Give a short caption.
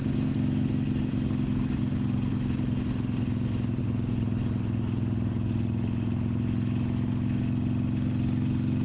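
Harley-Davidson Iron 883's air-cooled 883 cc V-twin engine running under way.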